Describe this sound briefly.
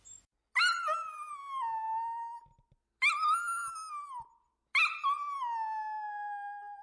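Dogs howling.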